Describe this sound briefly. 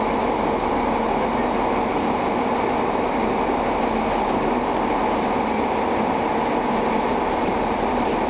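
Steam locomotive drifting slowly in toward the station: a steady hiss with a faint hum, with no separate chuffs standing out.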